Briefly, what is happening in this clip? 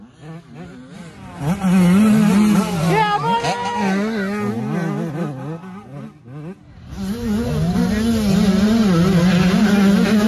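Dirt bike engines revving up and down as riders go along a muddy track, the engine note rising and falling with the throttle.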